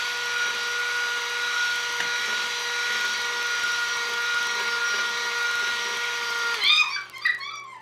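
Electric hand mixer running steadily with a high motor whine and hiss, its beaters whipping a thick mango-cream mixture in a bowl. About six and a half seconds in it is switched off and its pitch drops as it winds down.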